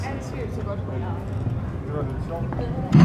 Skindergade, København, Denmark - Workers in side street
Workers packing up a scaffold. Street violin band in the background from nearby shopping street. Pedestrians and cyclists. Swift calls. At the beginning, there are sounds from a commercial demonstration
Ouvriers rangeant un échauffaudage. Groupe de rue (violon) de la rue commercante voisine. Piétons et cyclistes. Cris de martinets. Au début, on peut entendre une manifestation à but commercial